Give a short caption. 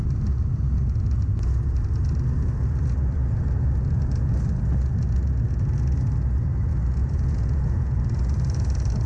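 Airbus A350-1000's Rolls-Royce Trent XWB engines at take-off thrust, heard from inside the cabin: a loud, steady low rumble through the take-off roll and on to lift-off.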